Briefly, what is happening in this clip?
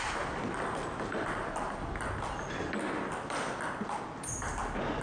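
Table tennis rally: the ball clicking back and forth off the paddles and the table in quick, irregular hits.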